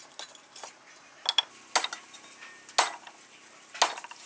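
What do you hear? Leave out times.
A steel meat cleaver chopping into sticks of wood on a wooden board.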